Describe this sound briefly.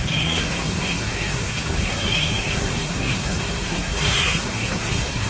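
Birds calling over a steady low rumble.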